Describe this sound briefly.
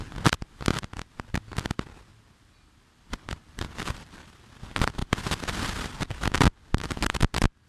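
A string of firecrackers going off.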